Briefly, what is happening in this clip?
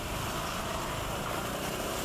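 Street traffic noise, steady and rumbling.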